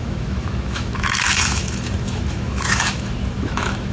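Crunchy bites into the crispy crust of homemade fried chicken. One loud crunch comes about a second in, and shorter, softer crunches follow about three seconds in.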